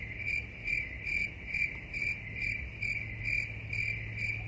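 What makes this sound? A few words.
insect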